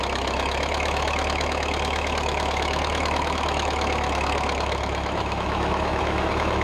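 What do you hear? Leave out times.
Engine of a 1927 Model T Ford homemade tractor, a four-cylinder flathead, running steadily under load while pulling a plow.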